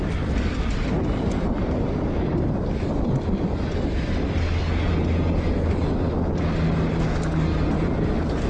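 Wind buffeting a GoPro microphone as a Trek Stache 7 mountain bike runs fast down a dirt singletrack, with tyre roll and frequent sharp clicks and rattles from the bike.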